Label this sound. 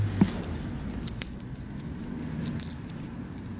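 nut shells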